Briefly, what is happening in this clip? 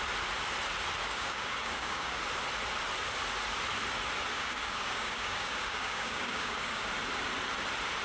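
Steady, even rush of running water, with no bird calls.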